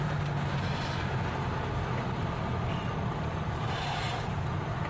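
Steady drone of a vehicle's engine and tyres, heard from inside the cabin while driving.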